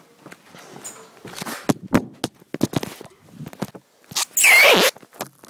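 Clear adhesive tape pulled off the roll: a few sharp clicks and crackles, then one loud ripping screech lasting about half a second near the end.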